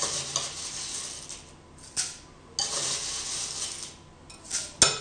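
A metal spoon scooping dry cornflakes out of a white ceramic bowl. The flakes rustle and the spoon scrapes against the bowl in several short bouts, with a sharp clink of spoon on bowl near the end.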